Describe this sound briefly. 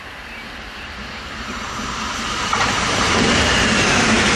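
Stadler FLIRT electric multiple unit (DB class 427/428) approaching and passing at speed.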